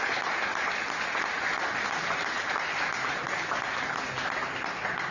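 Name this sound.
applause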